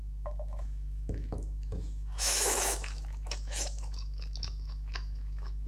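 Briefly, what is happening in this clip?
A person eating jajangmyeon black-bean noodles close to the microphone: wet chewing and several louder slurping bursts.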